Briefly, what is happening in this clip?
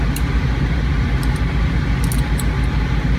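Steel dental hand scaler ticking and scraping against a dog's teeth during scaling: a handful of short, sharp clicks scattered through, over a steady low rumble.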